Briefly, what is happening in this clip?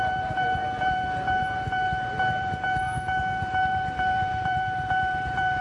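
Railway level-crossing warning alarm sounding one steady high tone without a break, over the low rumble of idling motorcycle engines in the queue at the crossing.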